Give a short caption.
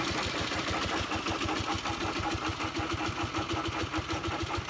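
Single-cylinder diesel engine of a công nông farm truck running steadily with a fast, even chugging.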